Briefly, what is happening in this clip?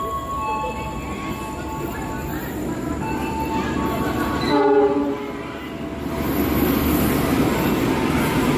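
Passenger train arriving at a station platform.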